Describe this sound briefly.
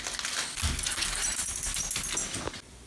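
A French bulldog playing with a toy: scuffling, rustling and clicking noises mixed with the dog's own noises.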